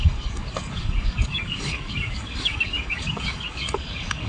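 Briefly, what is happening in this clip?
Birds chirping steadily in the background.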